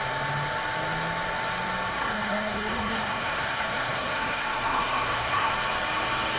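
Three-phase electric motor run by a variable frequency drive, its hum climbing in pitch in small steps as the drive's output is raised from about 20 Hz toward 50 Hz.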